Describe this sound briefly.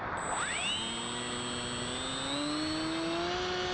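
Stock Bixler 2 electric motor and propeller heard from the onboard camera.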